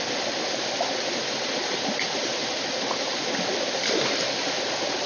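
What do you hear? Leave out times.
Steady rush of a flowing river, with a few short sharp clicks over it.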